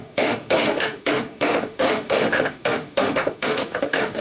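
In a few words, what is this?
hammer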